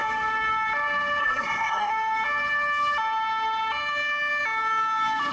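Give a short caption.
Fire engines' Swiss two-tone sirens sounding continuously, the pitch stepping back and forth between two notes.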